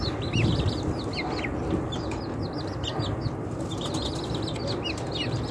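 A brood of young chicks and ducklings peeping continually, many quick, high peeps overlapping, with a soft low thump about half a second in.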